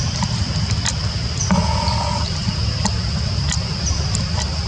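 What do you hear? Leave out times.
Outdoor forest ambience: a steady high-pitched drone.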